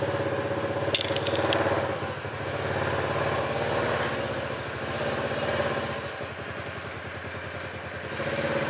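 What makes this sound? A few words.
scooter engine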